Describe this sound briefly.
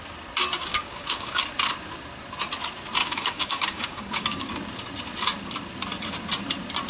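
Light, irregular metal clicks and taps as the thin titanium panels of an Emberlit folding wood stove are handled and slotted together by their tabs.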